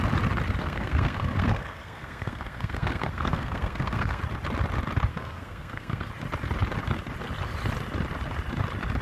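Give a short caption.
Motorcycle ridden at road speed: wind rushing over the microphone.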